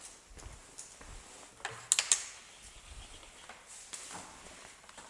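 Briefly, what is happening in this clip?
Footsteps and handling clatter in a workshop: irregular knocks and taps.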